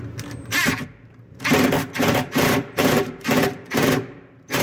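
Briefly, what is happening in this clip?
Power drill driving screws into a metal cabinet hinge, its trigger pulsed in short bursts.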